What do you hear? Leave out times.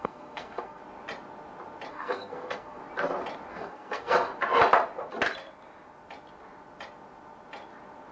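A plastic baby rattle toy clattering and knocking against a wooden highchair tray in irregular bursts.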